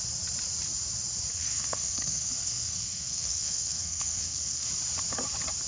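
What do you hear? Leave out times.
Steady high-pitched drone of insects, over a low rumble, with a few faint clicks.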